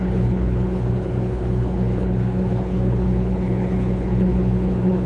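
Steady low electrical hum over a faint hiss, unchanging, with no distinct events.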